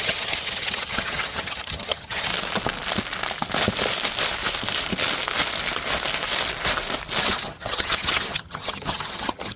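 Small plastic zip-top bags of diamond painting drills crinkling and rustling as they are handled and packed into the kit's box, a continuous irregular crackle that dies away near the end.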